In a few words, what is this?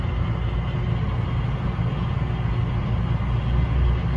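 sweet potato roaster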